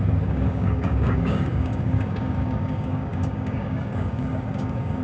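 Passenger bus engine running at a steady low drone as the bus rolls slowly through traffic, heard from inside the cabin, with light clicks and rattles now and then.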